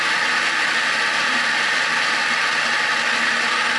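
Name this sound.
white noise machine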